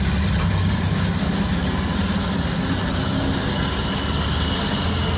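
Jaguar E-Type's straight-six engine running steadily at low revs as the open roadster creeps forward at walking pace.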